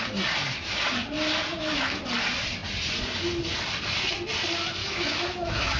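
Rhythmic back-and-forth rubbing of a hand tool on a concrete wall's cement surface, about two strokes a second, each a rasping hiss.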